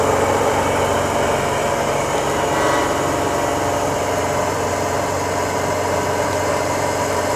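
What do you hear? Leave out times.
CNC milling machine running, its spindle turning a milling cutter through a plastic block held in a vice: a steady machine hum with several constant tones.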